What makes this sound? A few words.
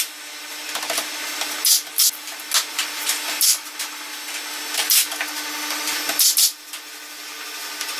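nail gun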